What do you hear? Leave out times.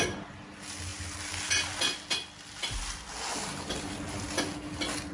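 Several faint, sharp clicks and taps from things being handled.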